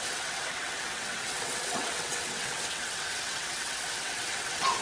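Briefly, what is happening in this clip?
Water running steadily from a tap.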